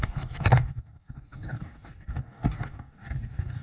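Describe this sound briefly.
Wind buffeting a GoPro's microphone on a kayak at sea, a loud, uneven low rumble.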